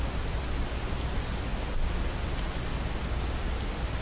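A few faint computer mouse clicks, spaced roughly a second apart, over a steady low hum and hiss in the recording.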